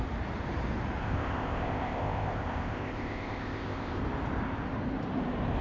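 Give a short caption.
City street traffic.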